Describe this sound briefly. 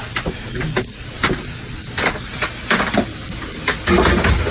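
Scattered light clicks and knocks from handling and movement.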